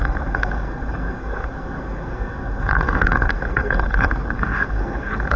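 A fire-brigade vehicle driving, heard from inside the cab as a steady running and road hum. From about three seconds in come irregular clusters of sharp rattles and knocks.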